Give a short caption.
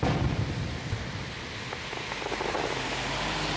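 Distant aerial fireworks shells bursting.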